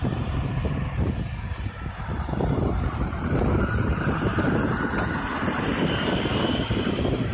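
Diesel engine of a semi-truck, a conventional Peterbilt-style tractor pulling a box trailer, running with a deep steady rumble as it drives over the railroad crossing and passes close by, with a whine rising in pitch midway; the sound drops away near the end as it moves off.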